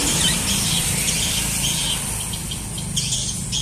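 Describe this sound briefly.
Lovebirds chirping.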